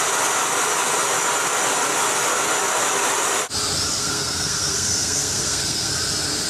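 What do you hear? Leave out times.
Gas burner firing into a brick kiln with a steady, loud rushing noise, as the wax burns and drips out of the moulds.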